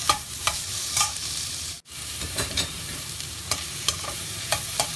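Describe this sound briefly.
Winged beans stir-frying in a wok: a steady sizzle with frequent clicks and scrapes of the spatula against the pan as they are tossed.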